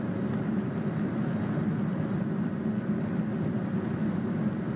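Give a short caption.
Boeing 737's jet engines at takeoff thrust, heard inside the cabin over the wing: a steady, loud roar with rumble through the takeoff roll and on into liftoff.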